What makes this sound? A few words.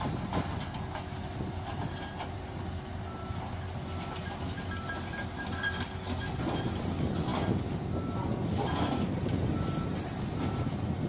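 crane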